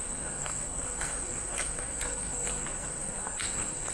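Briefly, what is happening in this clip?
A person chewing food close to the microphone: faint chewing with scattered wet mouth clicks and smacks, over a steady high-pitched whine.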